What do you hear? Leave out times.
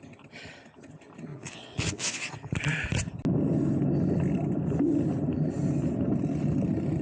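Mountain bike rolling over a dirt trail.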